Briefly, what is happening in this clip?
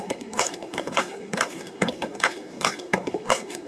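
A kitchen knife chopping red potatoes on a thin plastic cutting board.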